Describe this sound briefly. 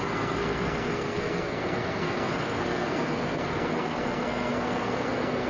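New Holland tractor towing a baler on a road, its engine running with a steady drone that grows louder as it comes close and passes.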